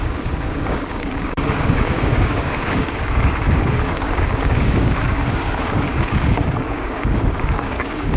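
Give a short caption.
Wind buffeting the microphone of a camera on a moving mountain bike, a steady loud rushing with gusty low thumps, mixed with the tyres rolling over a dirt and gravel track.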